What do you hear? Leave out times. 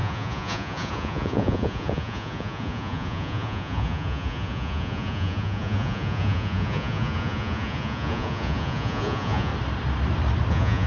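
Street traffic noise.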